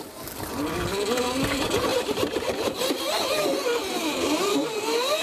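Electric motor of a Cake Kalk INK electric dirt bike whining under load on a steep dirt climb, its pitch swinging up and down as the throttle is worked. The rear tyre scrabbles through mud and leaves underneath.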